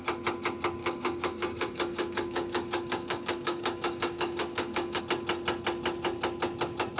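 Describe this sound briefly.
Hydraulic rock breaker on a Hyundai excavator hammering rock in rapid, even blows over the excavator's steady engine hum.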